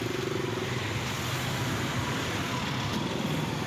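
Street traffic, loud and steady, with the engine of a motor vehicle passing close by, its hum rising in pitch in the first second and again near the end.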